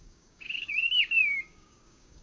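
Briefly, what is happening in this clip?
Birds calling.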